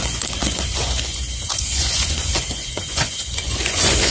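Dry leaf litter rustling and crackling, with scattered sharp clicks and one louder snap near the middle.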